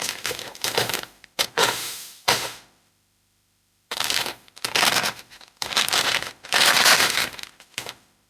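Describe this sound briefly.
Motherboard packaging being opened and handled: plastic wrapping and cardboard crinkling and rustling in several irregular bursts, with short pauses and a couple of sharp clicks in between.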